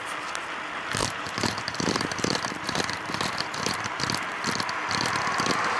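Bicycle rattling as it is ridden along a road, irregular clicks and knocks coming from about a second in over a steady rush of wind and tyre noise.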